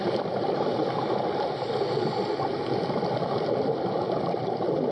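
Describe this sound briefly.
Underwater sound picked up by a camera in its waterproof housing while diving: a steady, crackly, bubbling rush of water noise.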